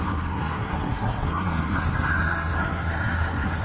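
Emergency-vehicle siren on a slow wail: its single tone falls for the first second and a half, rises for about two seconds, and starts to fall again near the end, over a steady low rumble.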